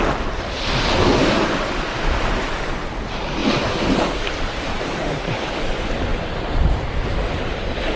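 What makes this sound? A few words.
ocean waves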